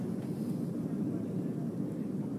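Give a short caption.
Steady cabin noise of a Boeing 737-300 airliner on approach: engines and rushing air as a low, even rumble.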